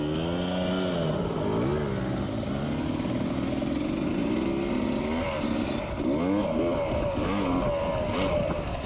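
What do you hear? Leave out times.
Dirt bike engine revving up and down as the throttle is opened and closed over a rough trail, over a steady rush of wind noise.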